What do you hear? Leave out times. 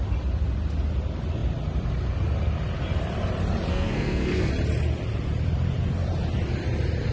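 Wind buffeting the microphone over street traffic, with a few vehicles passing.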